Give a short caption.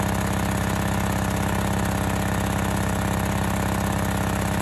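Honda EX1000 portable generator's small engine running steadily.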